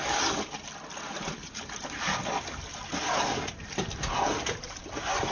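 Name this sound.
water splashing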